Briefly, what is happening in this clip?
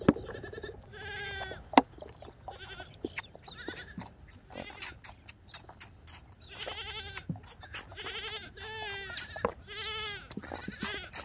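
Young alpaca suckling at a bottle nipple, with wet smacking clicks throughout.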